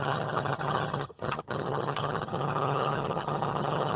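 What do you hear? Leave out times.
Scroll saw running with a No. 7 blade, cutting slowly through a thick hardwood blank, mainly walnut at this section.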